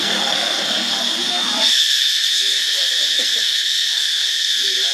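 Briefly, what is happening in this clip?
Steady high-pitched insect chorus droning without a break.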